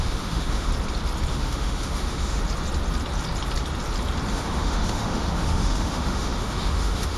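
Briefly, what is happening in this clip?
Slices of smoked Mettenden sausage sizzling steadily in a frying pan on a portable gas cartridge stove, with fine crackles and a low rumble underneath.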